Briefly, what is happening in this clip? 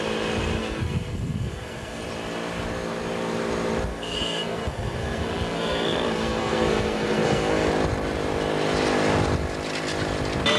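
Motorcycle and scooter engines running steadily at low road speed in slow street traffic, with a few short higher-pitched sounds over the top.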